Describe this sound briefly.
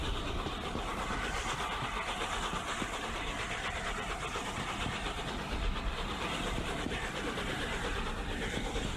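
Steam-hauled train on the move, heard from an open carriage window: the two Pacific steam locomotives working hard up front, over the steady running of the carriage wheels on the rails.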